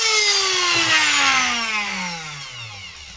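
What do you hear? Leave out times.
Handheld Dremel-type rotary tool running at high speed, its bit grinding into the wood of a carving with a steady whine.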